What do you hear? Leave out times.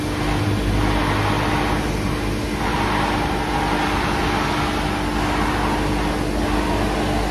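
Niigata SPN40 horizontal CNC machining centre running a motion test with the spindle stopped: a steady machine hum, with the servo-driven B-axis rotary table turning the tombstone fixture and the Y axis moving.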